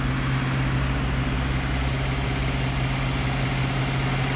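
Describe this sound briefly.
Steady low hum of an idling engine, unchanging in pitch, over a haze of outdoor noise.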